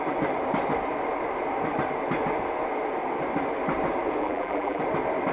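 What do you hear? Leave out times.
A train running along the rails: a steady rumble with scattered clacks from the wheels.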